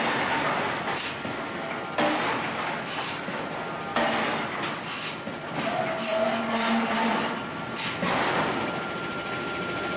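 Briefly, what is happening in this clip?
Forge-shop din around hot steel ring forging.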